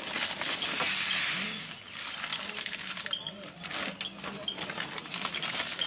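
A bag rustling as it is handled and folded by hand, with scattered clicks and light knocks throughout and a denser stretch of rustling about half a second in.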